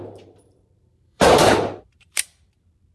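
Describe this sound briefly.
Canik TP9 Elite SC 9mm subcompact pistol being fired at a steady, deliberate pace.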